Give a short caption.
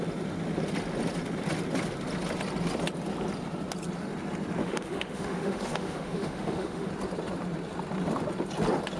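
Car driving over a rough gravel road: steady engine and tyre noise, with scattered clicks and knocks of gravel and the car jolting over the uneven surface.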